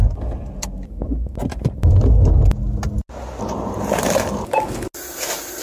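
A car door is opened by its handle with a knock, followed by a loud low rumble of the car starting up. The sequence is chopped into short clips that cut off suddenly.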